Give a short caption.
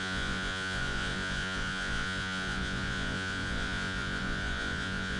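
Indian 101 Scout motorcycle's V-twin side-valve engine running steadily under way, loud and unvarying, with a steady high whine over the engine noise.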